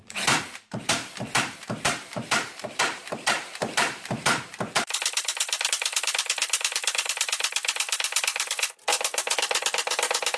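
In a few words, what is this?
staple gun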